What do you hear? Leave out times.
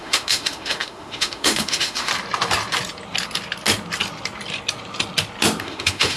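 Plastic Plarail toy train cars clicking and knocking as they are handled, coupled together and set onto plastic track: scattered sharp clicks, some in quick clusters.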